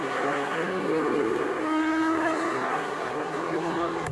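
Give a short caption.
Dodge Charger's V8 pulling hard under acceleration, its pitch climbing through the gears. After a cut it runs steadily.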